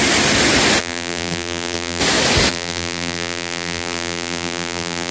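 Small waterfall splashing steadily: an even rushing hiss with no breaks.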